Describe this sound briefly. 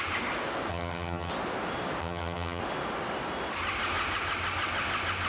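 Starter cranking the new liquid-cooled BMW R 1200 GS boxer-twin engine on a test bench.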